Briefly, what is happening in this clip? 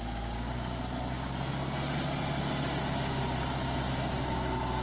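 Kubota tractor's diesel engine running steadily while it tills a muddy paddy field, with a pitched whine above the low engine note.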